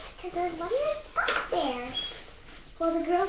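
A young girl's high voice making short sliding sounds with no clear words.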